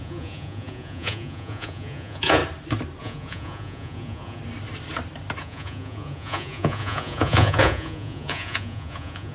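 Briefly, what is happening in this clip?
Cardboard packaging being handled: boxes and inserts knocked and set down.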